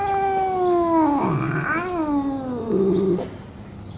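Ginger tabby cat yowling at a rival cat in a territorial standoff. Its long, drawn-out wails slide down in pitch, three in a row, and stop about three and a half seconds in.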